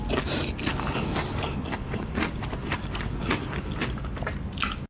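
A man chewing a mouthful of KFC Cheezilla Double Down (crispy fried chicken fillets with melted cheese): quiet, wet mouth sounds with small crunchy clicks. The sound cuts off abruptly near the end.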